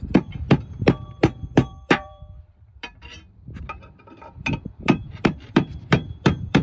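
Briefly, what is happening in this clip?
A roofer's hammer tapping on clay roof tile in runs of sharp strikes.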